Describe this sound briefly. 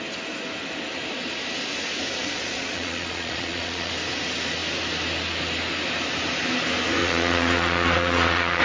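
The C-130 Hercules' four Allison T56 turboprop engines running at takeoff power during the takeoff roll, heard from a distance as a steady drone.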